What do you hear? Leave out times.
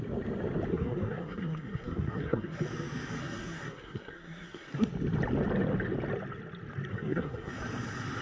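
Scuba diver breathing through a regulator underwater: a short hiss on each inhalation.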